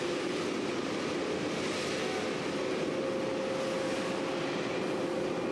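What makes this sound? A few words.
rolling mill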